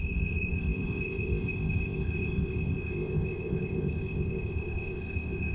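Wheels of an empty CSX coal train's cars squealing against the rails as they roll through a rock tunnel: a steady high-pitched squeal over a continuous low rumble.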